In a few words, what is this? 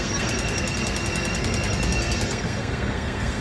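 machine noise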